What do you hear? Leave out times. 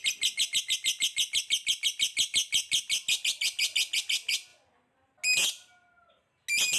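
Lovebird's long, rapid chattering trill (ngekek panjang).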